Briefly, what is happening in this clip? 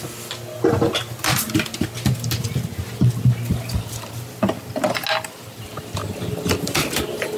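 Scattered, irregular clicks and light knocks of objects being handled and set down, over a faint steady hum.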